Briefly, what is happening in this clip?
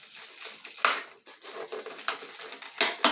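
Cardboard toy box being handled and pried open by hand: irregular rustling, scraping and crinkling of the packaging.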